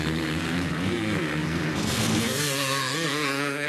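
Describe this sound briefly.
Several motocross bikes racing past on the dirt track, their engines revving up and down, overlapping, as they accelerate and shift.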